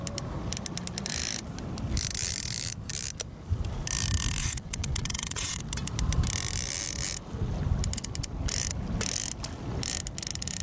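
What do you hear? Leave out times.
Fishing reel ratcheting in irregular spells while a big sturgeon is fought on the line, over a steady low rumble of wind and water.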